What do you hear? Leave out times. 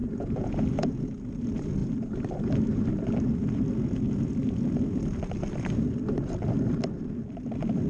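Mountain bike setting off on a dirt and gravel forest trail.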